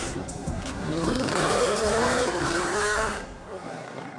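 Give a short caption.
Cars accelerating hard away one after another, their engines revving up in rising sweeps that drop back at each upshift.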